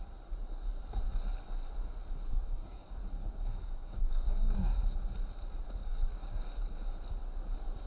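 Rushing whitewater of a river rapid around a kayak being paddled, with paddle strokes splashing now and then and a low buffeting rumble on the camera's microphone.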